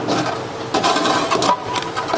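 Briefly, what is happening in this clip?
Popped popcorn being scooped from a popcorn machine's cabinet and poured into a glass.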